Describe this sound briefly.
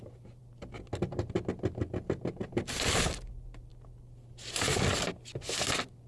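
Rabbit rummaging in a cardboard shoebox, rustling the tissue paper and bumping the box and boots.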